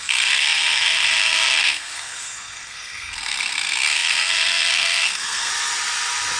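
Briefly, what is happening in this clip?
Corded electric drill boring a hole through a hardwood board.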